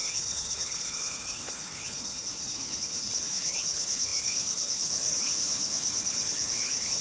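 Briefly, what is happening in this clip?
High-pitched insect chorus.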